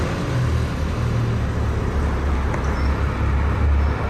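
Low, uneven outdoor rumble with a faint click about two and a half seconds in.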